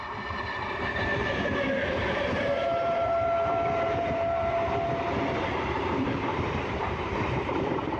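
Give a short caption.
MEMU electric multiple-unit train passing at speed.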